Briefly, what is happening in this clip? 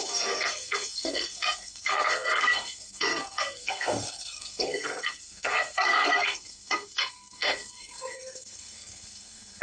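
A steel ladle stirs sliced onions in hot oil in a frying pan, making repeated scraping strokes against the pan over a light sizzle.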